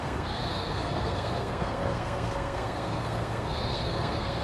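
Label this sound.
train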